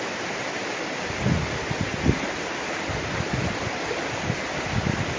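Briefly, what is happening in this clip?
Wind buffeting the microphone in irregular gusts over a steady outdoor hiss.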